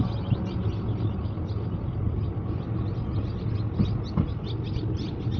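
Small birds chirping and twittering over a steady low rumble, with two sharp clicks about three and a half seconds in. Near the end a train horn starts sounding a held tone.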